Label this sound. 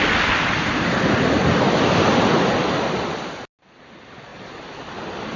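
noise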